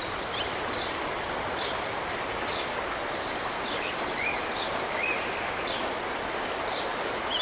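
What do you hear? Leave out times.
Steady hiss of flowing river water with songbirds chirping over it; a burst of quick, high chirps comes back several times.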